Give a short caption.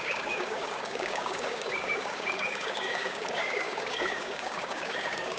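Steady trickling of running water, with small birds chirping over it in short bursts.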